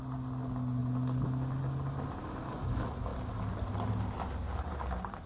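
UPS delivery truck driving up a gravel driveway and pulling to a stop: a steady engine hum that drops lower about two seconds in as it slows, tyres crunching on gravel, and a short hiss just before the end as it halts.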